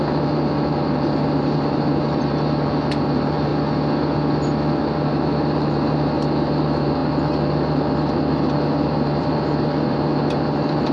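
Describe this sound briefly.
Steady drone of a jet airliner in cruise flight heard inside the cabin: turbofan engine and airflow noise with a low steady hum and a few fainter steady tones over it.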